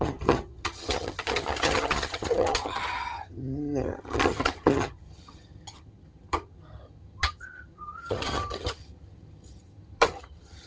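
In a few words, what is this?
water tap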